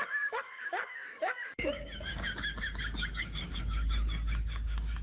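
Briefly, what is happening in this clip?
A person laughing in a run of short bursts that fall in pitch.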